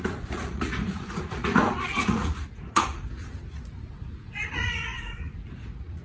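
A domestic cat meowing twice, once about one and a half seconds in and again about four and a half seconds in, with a single sharp knock about two and a half seconds in.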